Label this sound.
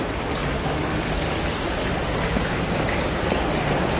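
fountain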